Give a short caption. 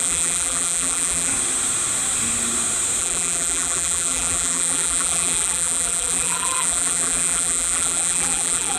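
A steady, high-pitched hiss that does not change, with faint scattered voices beneath it.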